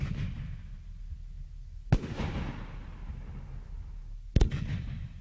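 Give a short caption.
Reloadable fireworks artillery shells being fired one after another.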